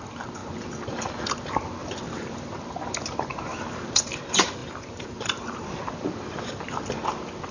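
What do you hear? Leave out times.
Close-miked eating sounds: chewing and wet mouth smacks.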